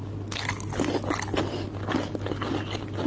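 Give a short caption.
Close-miked biting and chewing of crispy McDonald's fried chicken: irregular crunches of the breaded crust between chews.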